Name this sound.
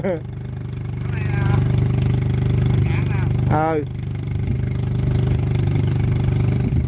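excavator engine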